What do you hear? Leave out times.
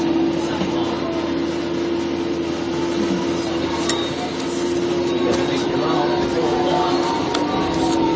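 A steady, even drone holds one pitch all through, with faint distant shouts from soccer players calling on the field.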